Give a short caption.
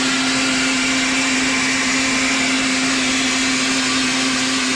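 Electric blender motor running steadily while puréeing pineapple chunks with no added water.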